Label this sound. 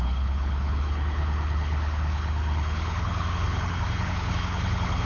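truck engine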